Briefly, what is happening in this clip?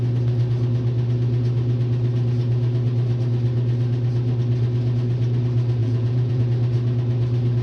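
1962 RCA Whirlpool LJA70 top-load washing machine running with a steady, loud motor hum.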